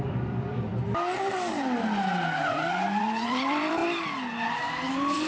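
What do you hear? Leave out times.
Drift cars' engines revving hard, the pitch climbing and dropping again and again as the cars slide, over the hiss and squeal of spinning tyres.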